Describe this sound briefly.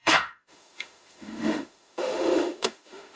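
Small neodymium magnetic balls snapping together with sharp clicks, with short rattling, scraping clusters between them as sheets of balls are pressed into a block.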